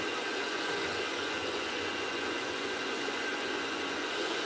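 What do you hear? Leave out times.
Electric hand mixer running steadily with a motor whine as its beaters whip chocolate cake batter in a bowl.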